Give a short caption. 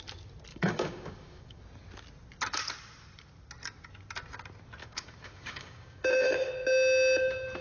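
Fire alarm speakers of a Notifier voice evacuation system sounding the evacuation tone: three short pulses of a steady tone in a row.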